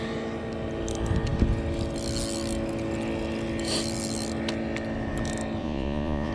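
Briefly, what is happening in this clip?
Steady drone of a motorboat engine running on the water, with a spinning reel being cranked as a fish is reeled in.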